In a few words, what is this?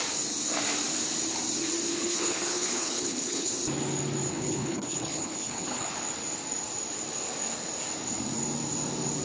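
insects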